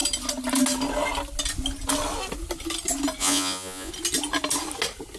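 Hand tube-well pump being primed and worked: water poured into the pump head as the handle is pumped, with repeated metal clicks and clanks over a steady low tone.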